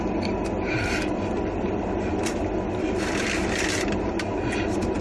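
Biting into and chewing a steak sandwich with lettuce: a few short, soft crunches of lettuce and bread, the longest about three to four seconds in. Under it runs a steady low hum inside the car's cabin.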